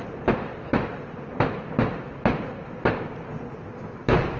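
Aerial firework shells bursting in a rapid series: about eight sharp bangs roughly half a second apart, each fading quickly, with a short pause and then the loudest bang near the end.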